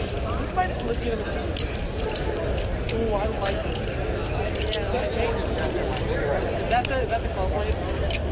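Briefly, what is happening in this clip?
Balisong (butterfly knife) being flipped.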